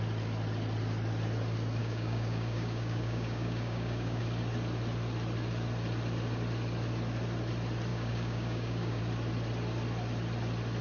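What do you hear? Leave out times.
Rice mill machinery running while milling palay: a loud, steady, low mechanical drone.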